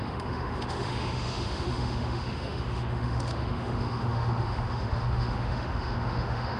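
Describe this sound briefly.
Crickets chirping in a steady, evenly pulsing high-pitched chorus, over a low steady hum.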